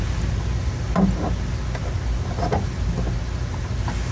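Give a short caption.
Scattered handling noises of hands working a bungee cord through a fibreglass rod holder.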